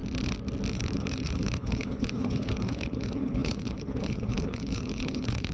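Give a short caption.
Mountain bike riding over a dirt road, heard from a camera mounted on the bike: a loud, steady rumble of tyres on the rough surface with frequent small rattles and knocks.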